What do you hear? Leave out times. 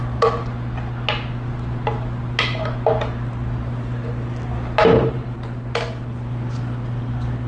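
Irregular knocks and clicks of a plastic blender jar and kitchen utensils as thick blended avocado-seed and turmeric paste is tipped and tapped out into a straining cloth over a bowl, with a steady low hum underneath.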